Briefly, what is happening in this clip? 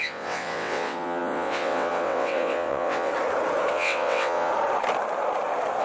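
Skateboard grinding down a metal handrail.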